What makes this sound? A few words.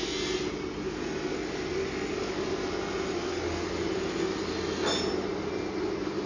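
electric motor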